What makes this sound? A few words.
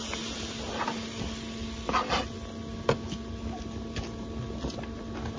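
frying food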